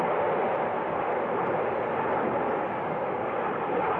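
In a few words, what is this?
jet aircraft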